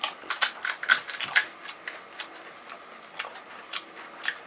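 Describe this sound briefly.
Crisp fried pani puri shells crunching and cracking.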